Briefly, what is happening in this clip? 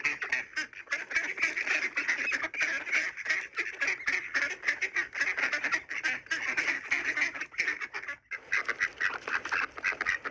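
A flock of domestic ducks quacking continuously in a dense, overlapping chorus of short, loud calls.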